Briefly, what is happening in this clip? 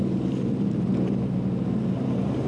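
High-performance offshore powerboat engines running flat out as the boats pass one after another.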